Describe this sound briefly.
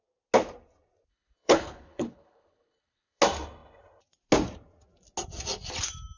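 Hand work on wood.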